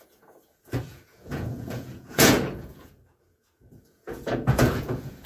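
Steel Case Ingersoll RM mower deck being turned over and set down on a cart, with a knock about half a second in, the loudest bang about two seconds in, then scraping and rattling near the end.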